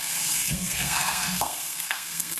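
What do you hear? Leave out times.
Onions and garlic sizzling in a stainless steel sauté pan.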